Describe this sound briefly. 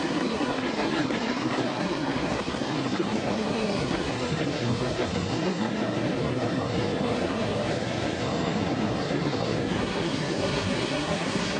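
Freight cars of a BNSF manifest train rolling past, a steady loud rumble of steel wheels on rail with a clickety-clack over the rail joints.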